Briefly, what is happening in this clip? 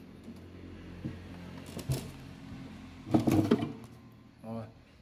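Handling noises as a German mechanical wall clock's movement is drawn out of its wooden case: scattered clicks and knocks of metal against wood.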